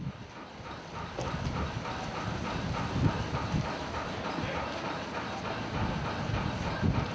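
A rhythmic mechanical clatter repeating at a quick, even pace over a low rumble, with a few sharper knocks. It fades in from silence and slowly grows louder.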